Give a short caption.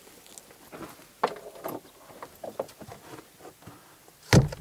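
Wooden root-cellar door being handled and pulled shut: scattered knocks.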